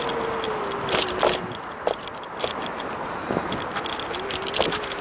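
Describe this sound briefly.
Electric scooter riding, with a motor whine that slides down in pitch and later rises again as the speed changes, over a steady rush of wind and tyre noise.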